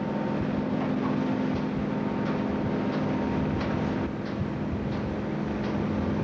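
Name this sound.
ship engine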